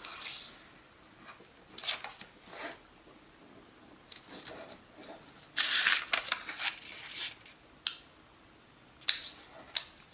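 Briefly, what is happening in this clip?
A sheet of origami paper rustling and crinkling as hands fold it diagonally and press the creases flat, in short bursts with pauses between.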